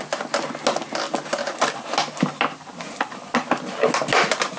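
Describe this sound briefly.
Small scissors snipping and working at a wire twist tie that holds a doll in its cardboard box. It comes as a run of irregular small clicks and snaps.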